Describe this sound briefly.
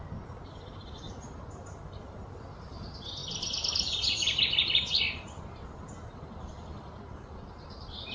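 Birds calling outdoors.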